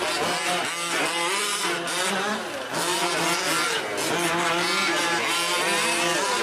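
Several 1/5-scale gas RC trucks' small two-stroke engines racing together, revving up and backing off so that a few overlapping engine pitches keep rising and falling.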